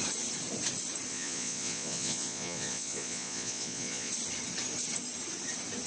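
Automatic three-piece gallon can body production line running: a steady mechanical din with a short, sharp stroke repeating about every two-thirds of a second.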